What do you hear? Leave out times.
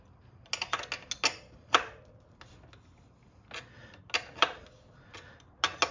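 An 18 mm wrench clicking and clinking on the rear hub motor's axle nut as the nut is loosened.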